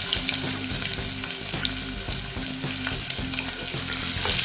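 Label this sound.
frying onions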